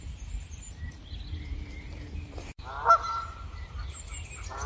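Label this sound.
goose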